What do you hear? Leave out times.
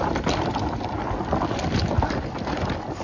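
Segway X260 electric dirt bike riding fast over a rocky dirt trail: wind buffeting the microphone and knobby tyres rumbling over dirt and stones, with scattered clicks and knocks.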